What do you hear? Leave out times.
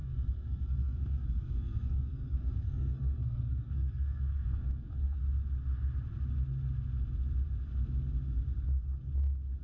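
Competition car's engine running steadily at low revs as the car slows off the track and drives at low speed.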